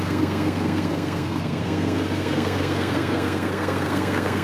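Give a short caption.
Outboard motor pushing a small boat along at a steady speed: an even engine note over the rush of water along the hull and wake.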